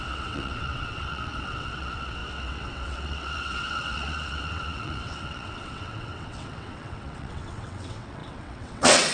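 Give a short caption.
R179 subway train rolling slowly into the station and coming to a stop.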